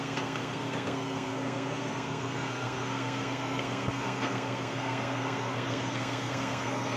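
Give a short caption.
Heavy diesel machinery, a tracked excavator and a dump truck, running with a steady, even drone and a few sharp knocks.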